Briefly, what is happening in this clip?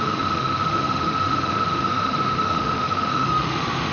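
Fire engine's engine and pump running steadily, pumping water into the hose lines.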